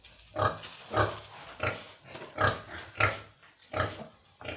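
A piglet grunting over and over in a steady rhythm, about one short call every two-thirds of a second.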